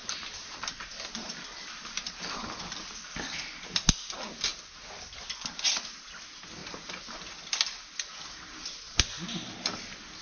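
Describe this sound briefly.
Scattered small clicks and knocks of rappelling gear and rope being handled on rock.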